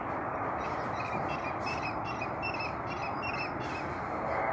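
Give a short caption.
A bird calling.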